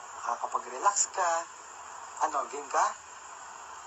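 Only speech: two short spoken phrases, the first about half a second in and the second about two and a half seconds in, over a steady faint hiss.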